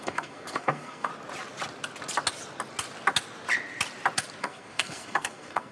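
Table tennis ball clicking back and forth off the rackets and table in a rally, sharp pocks at about two to three a second.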